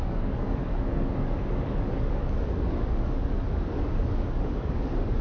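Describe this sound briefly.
Steady low rumble of a ferry under way, heard from its deck with wind on the microphone.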